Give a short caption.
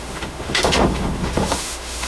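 A cloth rubbed against a whiteboard in short strokes.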